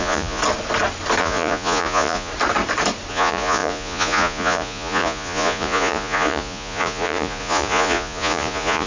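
Rapid, irregular rustling and crackling of something being handled, a dense run of small clicks that goes on with short pauses.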